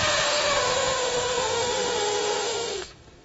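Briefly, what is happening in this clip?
A prolonged voiceless 'th' (/θ/): a steady breathy hiss of air pushed out over the tongue held between the teeth.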